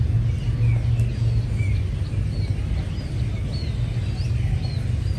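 Ducklings peeping: many short, thin, high chirps, several a second, over a steady low rumble.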